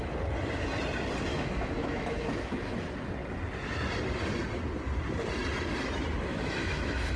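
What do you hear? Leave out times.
Freight cars of a Huron & Eastern train rolling past close by, their wheels clicking steadily over the rail joints, with occasional faint wheel squeals.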